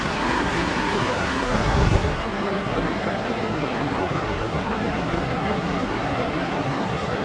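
Small mountain stream rushing over rocks through a riffle: a steady, even rush of water. A short low rumble comes about two seconds in.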